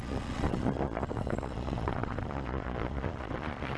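Motorcycle engine running steadily under way, with wind buffeting the microphone.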